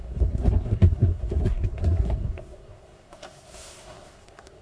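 Close handling noise from hands working on a foam RC airplane: rumbling bumps and scattered clicks for about three seconds, then fainter ticks and a brief soft rustle.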